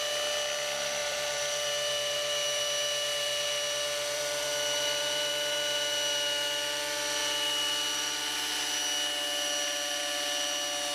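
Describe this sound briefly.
Radio-controlled model helicopter flying overhead, its engine and rotors giving a steady, high whine of several tones.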